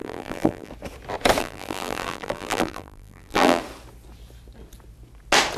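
Cardboard paint-set box being opened and its clear plastic packaging handled: light rustling and clicks, a short loud scrape a little past halfway, and another near the end.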